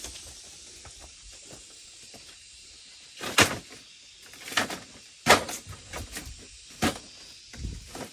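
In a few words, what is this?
bamboo chopping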